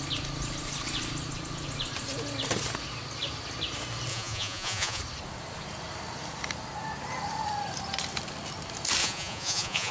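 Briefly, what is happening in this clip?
Domestic fowl calling and moving about, with scattered sharp knocks and taps and short high bird chirps.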